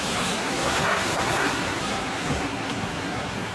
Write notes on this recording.
Exiting Grand Central-42nd Street Station through a less known passage that leads to a lobby of a building.